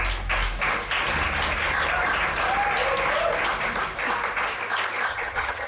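Small indoor audience applauding right after the band's last chord, many hands clapping at once, while a low bass note rings out underneath; the clapping thins and fades over the last couple of seconds.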